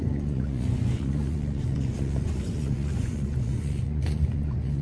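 Fishing boat's motor running steadily underway, a constant low drone with a faint wash of water and wind over it.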